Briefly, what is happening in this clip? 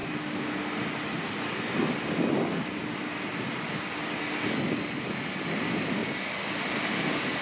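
Wind buffeting the microphone in irregular gusts, over a steady mechanical hum with a faint thin high whine.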